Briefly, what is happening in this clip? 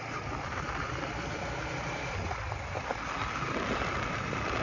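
Yamaha motorcycle engine running while riding over a rough, broken gravel road, with steady rumble and road noise that slowly grow louder.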